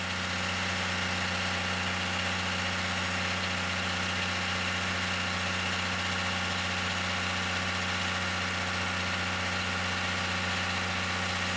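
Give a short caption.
Railway diesel engine idling, a steady unchanging hum.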